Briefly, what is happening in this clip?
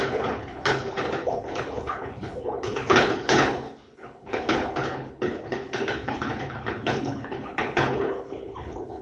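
Glass beer bottles being pushed under sterilising solution in a plastic bucket: water sloshing, with the bottles repeatedly knocking and clinking against one another and the bucket.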